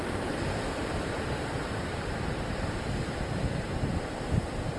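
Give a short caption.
Ocean surf breaking steadily on the beach.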